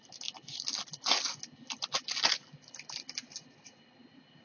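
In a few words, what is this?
trading cards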